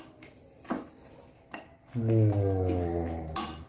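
A metal spoon stirring soup in an aluminium pot, knocking against the pot about three times. About halfway through comes a low drawn-out humming tone lasting about a second and a half.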